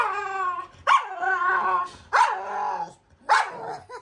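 A pet dog barking four times, each bark sharp at the start and drawn out into a pitched, whining tail, the "talking" vocalizing of a dog demanding to be taken out for a walk.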